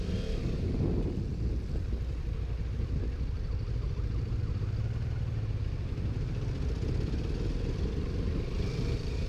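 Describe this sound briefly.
KTM Duke motorcycle riding through town, its engine rising in pitch a few times as it accelerates under heavy wind buffeting on a GoPro mic in a waterproof case.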